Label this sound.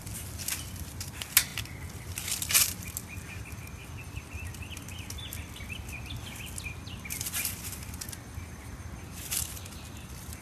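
outdoor ambience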